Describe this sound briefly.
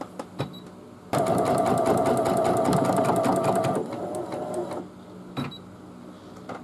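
Computerized embroidery machine stitching an applique placement line: a steady motor hum with rapid ticking needle strokes. It fades out.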